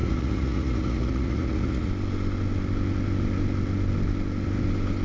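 TaoTao TBR7 dirt bike's single-cylinder four-stroke engine running steadily at a constant cruising speed of about 45 mph.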